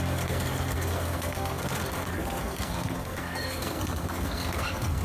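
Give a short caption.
Pigeons cooing and shuffling inside a wire-mesh loft, with scattered clicks and knocks from the feeding trays and mesh.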